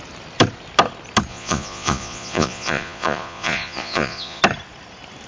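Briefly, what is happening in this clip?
Claw hammer driving nails into rough wooden planks.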